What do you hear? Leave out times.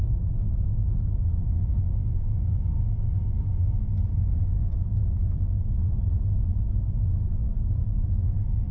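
Steady low rumble of a car driving, engine and tyre noise heard from inside the cabin on a rough chip-seal road, with a few faint ticks.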